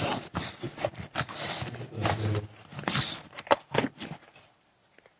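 Rustling and handling noise, with several sharp clicks, coming in irregular bursts that die away about two-thirds of the way through.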